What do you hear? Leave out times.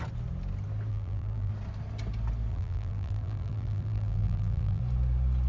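Jeep engine running at low speed on a rough dirt trail, heard from inside the cab, its note rising and falling with the throttle.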